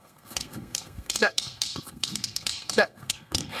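Tap shoes' metal taps clicking against the floor in a quick tap-dance sequence: a fast, irregular run of sharp clicks that begins about half a second in.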